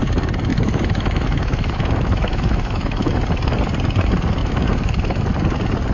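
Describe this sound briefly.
A motor engine running steadily, loud and even.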